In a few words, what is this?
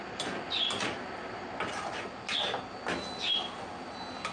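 cookware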